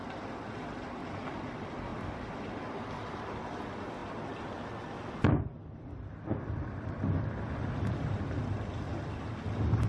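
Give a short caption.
Distant aerial fireworks display: a steady background hiss.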